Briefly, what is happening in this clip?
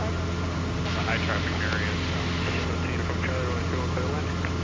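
Super Decathlon's four-cylinder Lycoming engine and propeller droning steadily in cruise flight, heard from inside the cockpit.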